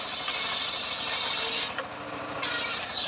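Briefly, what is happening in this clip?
Homemade portable circular-saw sawmill (gergaji srekel) running steadily, its engine and blade turning.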